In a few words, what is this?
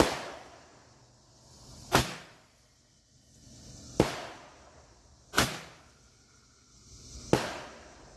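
roman candle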